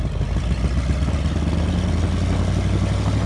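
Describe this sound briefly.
Engine running with a steady low drone.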